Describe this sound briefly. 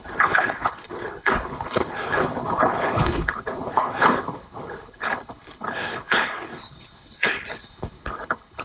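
Rocks clacking and scraping against each other as stones are picked up and stacked by hand: an irregular string of sharp knocks and clicks with short scrapes between them.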